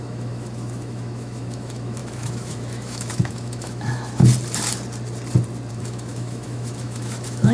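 Twine being wrapped and pulled tight around a bundle of dry twigs, with soft rustling and a few light clicks and crackles of twig, the sharpest about four seconds in, over a steady low hum.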